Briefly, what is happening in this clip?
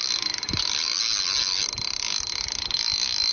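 Fishing reel being cranked to retrieve a lure: a steady high whir that stops and starts several times with short pauses.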